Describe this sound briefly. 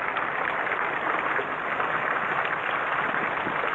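Water lapping against a concrete harbour quay: a steady hiss with scattered small splashes and ticks.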